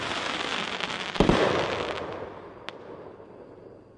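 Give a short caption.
Winda Triple Threat 500-gram consumer firework cake firing.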